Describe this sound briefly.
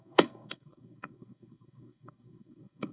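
Pencil point jabbing and tapping at a plastic slime container to poke a hole in it.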